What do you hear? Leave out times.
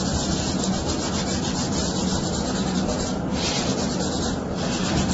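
Cotton rubbed back and forth over oil pastel on drawing paper, blending dark and light blue in the sky; a steady rubbing with a few brief breaks between strokes.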